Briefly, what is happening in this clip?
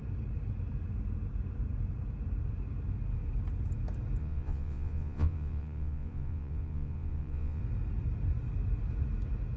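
A car driving, heard from inside the cabin: a steady low road and engine rumble.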